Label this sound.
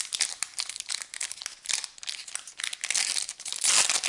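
foil wrapper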